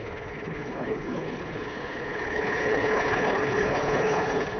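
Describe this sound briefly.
Wood lathe running with an aluminum blank spinning on it, a metal-spinning tool pressed against the turning aluminum to push it onto the form.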